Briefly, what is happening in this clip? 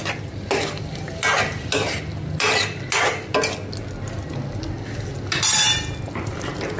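Metal utensils clinking and scraping in a steel kadhai as raw banana pieces are tipped into the masala and stirred.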